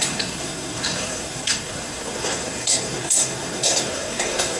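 A few faint, short clicks and ticks at irregular intervals, about seven in all, over a quiet room.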